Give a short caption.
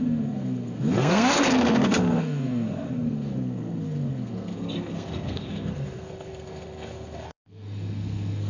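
Lamborghini Huracán's V10 engine being free-revved while the car stands still.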